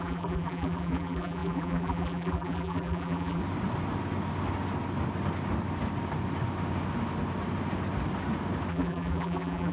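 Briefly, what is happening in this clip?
Lokotrack LT125 mobile jaw crushing plant running steadily with rock passing through it, a dense, unbroken mechanical din of crushing and rattling stone over running diesel engines, with a steady whine in it.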